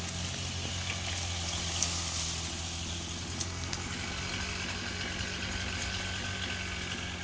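Steady low hum of an engine running evenly, with a few faint clicks over it.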